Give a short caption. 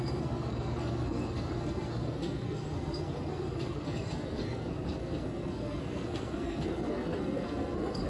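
Metra bilevel commuter train rolling past.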